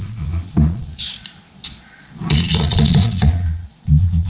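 Crinkling, rustling and tearing of builder's plastic film and masking tape being pulled off a cured carbon fibre wing by hand, with a knock about a second in. The rustling comes in a longer stretch in the second half and starts again near the end.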